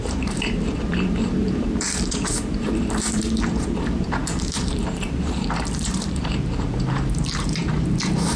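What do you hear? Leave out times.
Close-miked mukbang eating of stir-fried Mie Gacoan noodles: slurping noodles in with chopsticks and wet chewing, with a run of short, sharp mouth noises.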